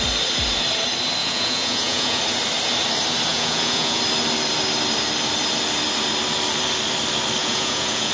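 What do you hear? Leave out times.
LongDe D7-1200 electric tile cutter's motor running with a steady high whine as its blade cuts along through a floor tile.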